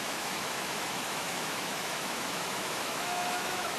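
Whitewater rapids below a waterfall rushing steadily: a loud, even wash of water noise.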